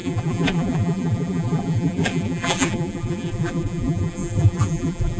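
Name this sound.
car engine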